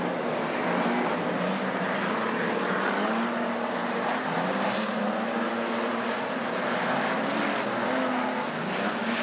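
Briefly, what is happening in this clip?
Several street stock sedans racing on a dirt oval: a pack of car engines revving up and down together, rising and falling as the cars go through the turns.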